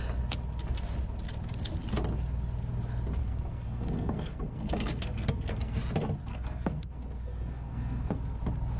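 A fishing boat's engine running steadily with a low drone, with short knocks and clicks scattered over it.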